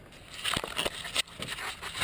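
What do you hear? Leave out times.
Irregular knocks, clicks and scrapes of things being handled around a pickup truck.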